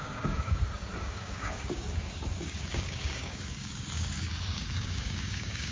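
Water running out of the end of a thin black hose onto soaked grass, a steady splashing hiss, with a few low footstep thumps about half a second in.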